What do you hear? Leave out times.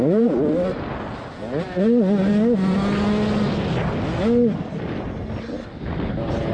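An 85cc two-stroke motocross bike engine held wide open, its revs repeatedly climbing and falling away through gear changes and off-throttle moments, over a steady rush of wind on the helmet camera.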